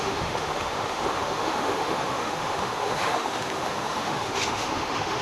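Steady rushing of a river's current, with a couple of faint clicks in the second half.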